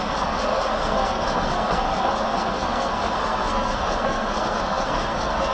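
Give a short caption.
Steady road noise and engine hum heard inside the cabin of a moving vehicle.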